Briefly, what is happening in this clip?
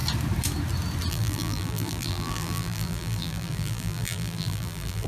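Metal tongs clicking as grilled chicken wings are lifted off a wire grill rack and set down on a banana-leaf-lined plate: a few sharp clicks.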